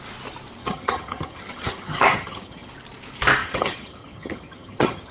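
Handling noise from a cardboard box and a plastic-wrapped bicycle phone holder being taken out of it: a few short knocks and crinkles, the sharpest a little after one and a half seconds in.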